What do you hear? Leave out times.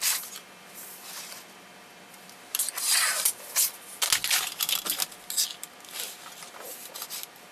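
Scribe and marker scratching layout lines onto galvanized sheet metal along a straightedge, in short scraping strokes with pauses between them. The footage is sped up, so the strokes come quick and high.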